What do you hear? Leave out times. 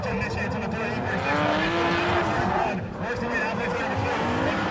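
Two drift cars, a Corvette and a BMW E36, in a tandem run: engines revving up and down again and again over the screech of sliding tires. The sound changes abruptly a few times.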